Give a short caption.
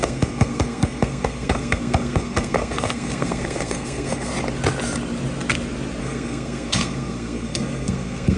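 Paper cut-outs being handled and set down on a wooden table: rustles and light taps.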